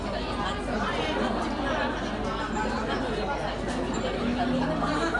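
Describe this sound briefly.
Steady babble of many diners talking at once in a busy restaurant dining room, with no single voice standing out.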